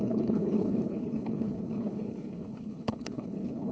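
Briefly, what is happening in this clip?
Steady rushing road noise heard while cycling along a city street, with scattered light clicks.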